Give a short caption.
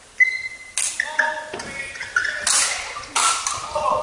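Badminton match sounds in an indoor arena.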